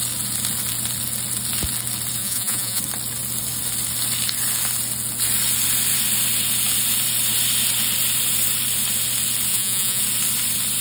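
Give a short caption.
Food frying in a pan.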